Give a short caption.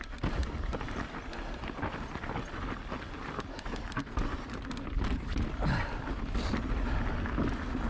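Mountain bike riding over a rough, rocky dirt trail: tyres crunching on gravel and rock and the bike clattering over bumps, with many short knocks and a steady low rumble.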